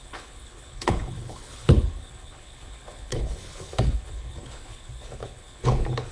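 Telescoping monopod pole being pulled out section by section: a series of about six sharp clicks and knocks, spread unevenly, as the sections slide and catch.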